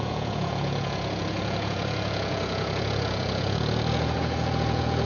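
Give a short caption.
Mahindra 275 DI SP Plus tractor's three-cylinder diesel engine running under load while puddling a flooded paddy field.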